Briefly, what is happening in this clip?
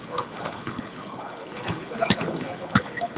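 Several basketballs bouncing on a concrete court, irregular thuds from different balls, under children's voices.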